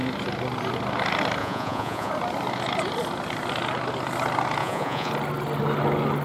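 Polikarpov Po-2 biplane's five-cylinder radial engine droning steadily as it flies overhead, growing louder about four and a half seconds in. People can be heard talking over it.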